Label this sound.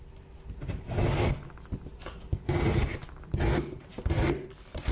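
knife cutting cardboard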